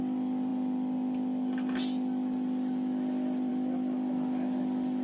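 A steady machine hum with a clear, unchanging pitch. About one and a half seconds in there is a sharp click, with a few fainter ticks, as small screws are worked into a phone's frame with a hand screwdriver.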